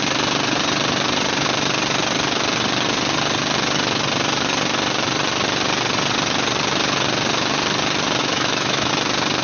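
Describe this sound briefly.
Outrigger bangka's engine running steadily at speed while towing a banana boat, with the rush of the wake.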